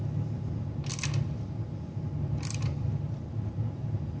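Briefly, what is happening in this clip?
Hand ratcheting driver with a Torx bit clicking in short bursts as it tightens the skid plate's bolts.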